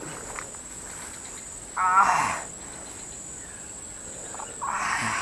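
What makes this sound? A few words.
man's voice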